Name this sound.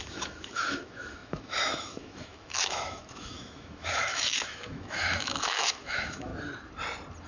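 breathing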